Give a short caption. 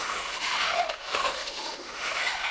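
Ice scraper scraping frost off a car windscreen, heard from inside the car as uneven scratchy strokes.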